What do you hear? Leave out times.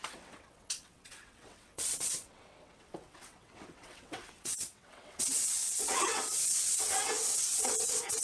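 Graco 495 ST Max II airless paint sprayer gun spraying paint at 1500 PSI: two short bursts.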